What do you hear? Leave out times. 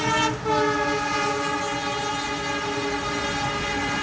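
Indian Railways goods train locomotive sounding its multi-tone horn in one long blast as it runs through at speed.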